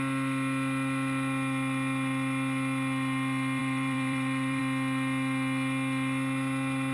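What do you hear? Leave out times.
DLE 30 single-cylinder two-stroke gasoline engine of an RC de Havilland Beaver floatplane running steadily in flight, heard from onboard the plane.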